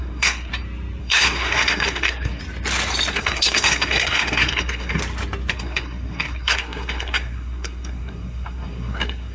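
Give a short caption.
Metal hand tools clinking and scraping against the steering parts while the old track rod end is worked loose. There are scattered sharp clinks.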